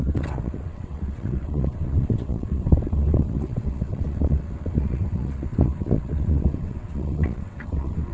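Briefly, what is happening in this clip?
Wind buffeting the microphone in a gusty low rumble.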